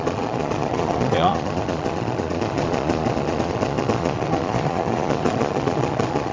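Yamaha TZM 150 single-cylinder two-stroke engine idling steadily with a fast, even beat, freshly restored and running healthy by the owner's account.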